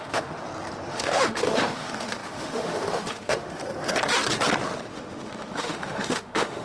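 Skateboard wheels rolling over rough, worn ground with a continuous gritty rumble, broken by several sharp clacks of the board.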